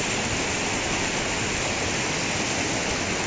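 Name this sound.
water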